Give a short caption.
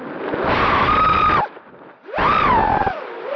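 FPV racing quadcopter's brushless motors whining as it flies, the pitch gliding up and down with the throttle. The throttle is chopped several times to near silence and punched back up in short bursts, with wind rushing past the onboard microphone.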